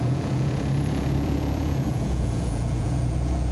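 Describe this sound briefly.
MAZ-203 city bus driving, heard from inside the passenger cabin: a steady low engine drone with road noise.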